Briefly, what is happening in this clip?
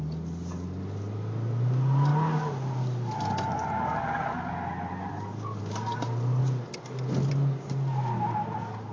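Mazdaspeed3's turbocharged 2.3-litre four-cylinder engine heard from inside the cabin, revving up and falling back again and again while the car is driven hard through an autocross course. Tyres squeal in several stretches as the car turns.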